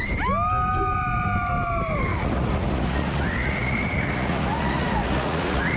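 Several riders screaming together for about two seconds on a log flume ride, over rushing water and wind on the microphone, followed by a few shorter shrieks.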